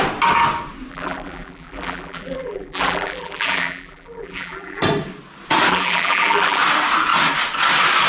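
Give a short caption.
Hand trowel scraping over wet cement screed in quick repeated strokes.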